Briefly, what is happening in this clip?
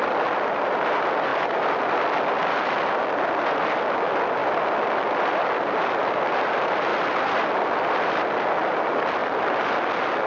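Steady, loud rushing of airflow over the onboard camera microphone of a Skywalker FPV model plane in flight.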